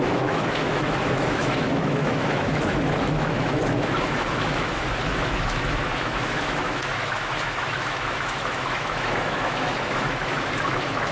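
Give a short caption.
Thunderstorm.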